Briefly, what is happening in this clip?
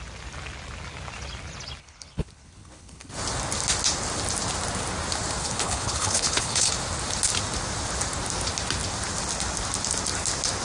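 Open wood fire crackling.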